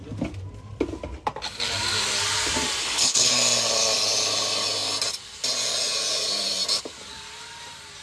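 Handheld angle grinder cutting into the metal side of a frying pan, throwing sparks. A couple of knocks come first. The grinding starts about one and a half seconds in, breaks off for a moment, then runs again until about six and a half seconds in.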